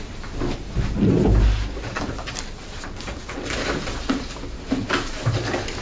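Small handling noises in a quiet room: scattered light clicks and knocks, with one louder low thump or bump about one and a half seconds in.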